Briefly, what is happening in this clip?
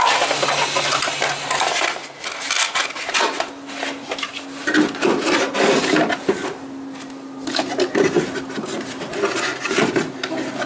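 Irregular clinking, clicking and rubbing of small metal engine parts and hand tools handled on a wooden bench, along with cardboard parts boxes being opened and moved, as piston rings are readied for fitting.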